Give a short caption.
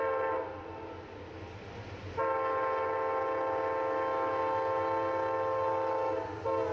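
Locomotive air horn on an approaching Amtrak Auto Train, a Superliner bilevel train, sounding a series of blasts.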